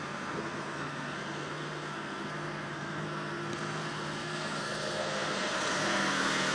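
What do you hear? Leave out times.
A truck engine running under load.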